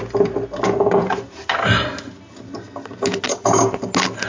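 Light clicks and metallic clinks of a small metal nut and washer being handled and fitted onto a faucet's underside by hand, with a few sharper clicks about three to four seconds in.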